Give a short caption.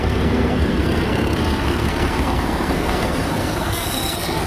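Yellow Class 37 diesel locomotive passing slowly.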